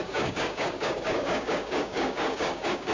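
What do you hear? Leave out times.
Steam locomotive Caledonia, a Manx Northern Railway 0-6-0 tank engine, working hard up a 1 in 12 gradient.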